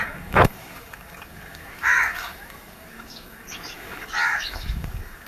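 A crow cawing three times, roughly two seconds apart, each caw short and harsh. A single sharp knock comes about half a second in, louder than the caws, and there are faint high chirps from small birds.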